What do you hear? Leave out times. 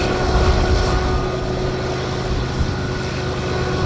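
BNSF diesel freight locomotives and double-stack container cars rolling past on a curve. There is a steady engine drone, continuous wheel-on-rail noise and thin held squealing tones.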